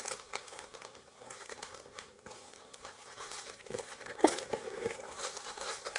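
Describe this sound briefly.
Crinkling of foil-wrapped trading card packs as they are handled and lifted out of a cardboard box and stacked, in uneven bursts with light clicks and taps.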